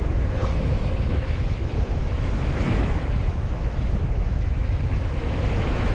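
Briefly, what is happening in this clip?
Wind buffeting the microphone of a moving bicycle rider, a steady loud rush with no clear rhythm.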